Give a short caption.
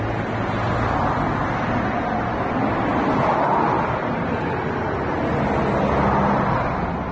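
Road traffic passing: a steady wash of vehicle noise.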